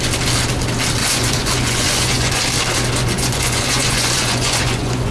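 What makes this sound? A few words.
plastic bag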